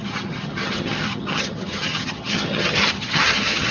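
Shop rag wiping excess oil off the round oil strainer cover on the bottom of a 1971 Volkswagen Beetle's engine: a run of irregular rubbing swishes of cloth on oily metal.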